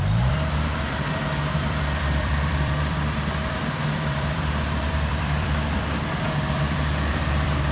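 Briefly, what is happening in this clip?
Kubota combine harvester running.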